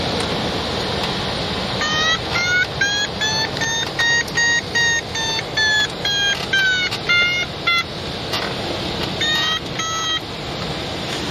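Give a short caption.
Airflow rushing steadily past a glider's cockpit, with a flight variometer beeping in strings of short beeps.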